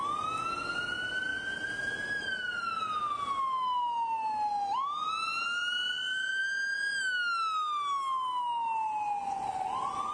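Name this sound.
siren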